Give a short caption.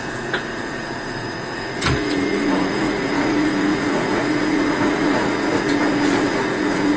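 A steady machine hum with a faint whine.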